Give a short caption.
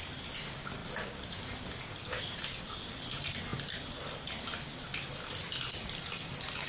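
A Pomeranian chewing long beans: faint, scattered crunches and clicks, over a steady high-pitched whine.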